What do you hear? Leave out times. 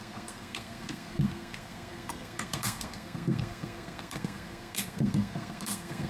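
Back cover of an LG X Power 2 phone being pressed onto its frame by hand: scattered sharp clicks, about a dozen, as its clips snap into place.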